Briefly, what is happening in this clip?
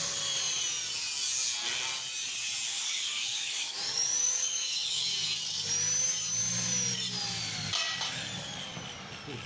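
Angle grinder with a cut-off disc cutting square hollow steel tubing: a harsh grinding hiss over the motor's whine, which sags in pitch each time the disc bites into the steel and climbs back between cuts, several times over.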